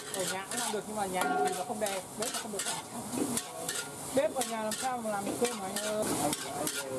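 Metal spatula scraping and knocking against a steel wok in repeated quick strokes as fried rice with vegetables is stirred, over the sizzle of the frying.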